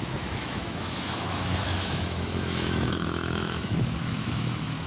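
Busy main-road traffic going past, a vehicle's engine hum swelling and fading about one and a half to three and a half seconds in, with wind buffeting the microphone.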